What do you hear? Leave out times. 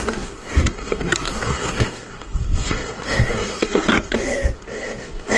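A mountain biker's sniffing and breathing close to a chest-mounted camera, with irregular knocks, clicks and scuffs as he handles his mountain bike on the trail.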